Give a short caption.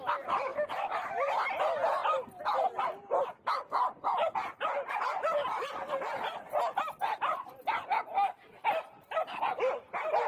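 Several dogs, huskies among them, howling and barking together, loud and without a break.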